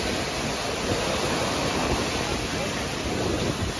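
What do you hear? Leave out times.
Sea surf washing onto the beach in a steady rush, with wind buffeting the microphone as a rough low rumble.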